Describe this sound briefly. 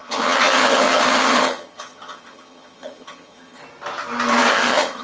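Electric domestic sewing machine stitching through denim in two short runs.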